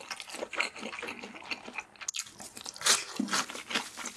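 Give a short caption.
Close-miked wet chewing and smacking of creamy pasta.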